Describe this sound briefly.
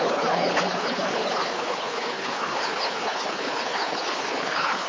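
Chickens: chicks peeping over and over in short, high, falling notes, with a hen clucking now and then, over a steady background hiss.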